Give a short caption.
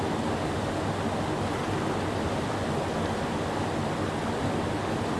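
Creek rapids: whitewater pouring over a low rock ledge, a steady, even rush of water.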